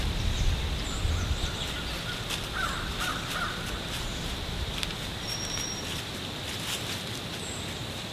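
Whitetail deer walking through dry fallen leaves, scattered crunching steps. A bird calls faintly a few times between about a half and three and a half seconds in.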